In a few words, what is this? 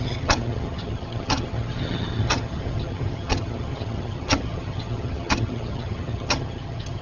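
clock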